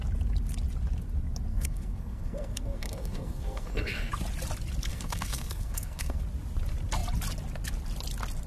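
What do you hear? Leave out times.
Steady wind rumble on the microphone and water lapping against seawall rocks, with scattered sharp clicks and snips of scissors cutting peeled shrimp into bait pieces.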